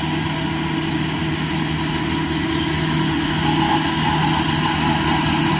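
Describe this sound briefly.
HAMM single-drum road roller's diesel engine running steadily, growing louder as the roller comes closer.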